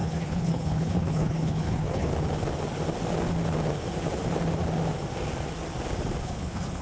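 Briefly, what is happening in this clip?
Blade 350QX quadcopter's electric motors and propellers humming steadily, heard close up from the camera mounted on it; the pitch drifts slightly up and down as it adjusts its hover.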